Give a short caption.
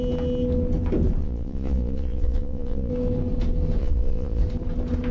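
Crane machinery running steadily while the grab is lowered: a loud low rumble with a steady hum, and a few faint clicks.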